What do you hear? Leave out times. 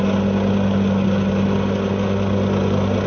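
Vibratory plate compactor's small engine running steadily as the plate shakes dry sand down into the paver joints to lock the pavers together.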